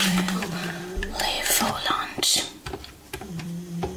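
A woman whispering inaudibly into a corded telephone handset, with short hummed 'mm' sounds near the start and again near the end.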